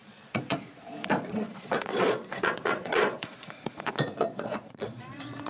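Crowbar prying at a rear leaf-spring shackle stuck fast in its rubber bushing: irregular sharp metal clicks and knocks with short scrapes. Near the end comes a drawn-out, strained vocal sound from the man straining on the bar.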